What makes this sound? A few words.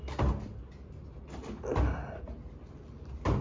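thump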